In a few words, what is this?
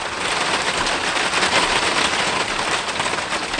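knife whittling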